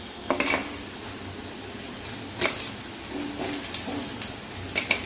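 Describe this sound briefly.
Mustard oil sizzling in a kadai around battered pumpkin-flower fritters.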